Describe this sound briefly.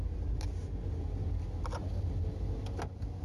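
Car cabin road noise while driving: a steady low rumble from the engine and tyres, with a few light clicks.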